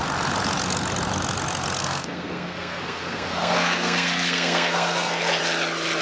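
Twin Rolls-Royce Merlin V12 engines of a de Havilland Mosquito running loud and steady, first on the runway, then after a cut about one and a half seconds in, airborne and flying past. Near the end the engine note drops slightly in pitch as the plane passes.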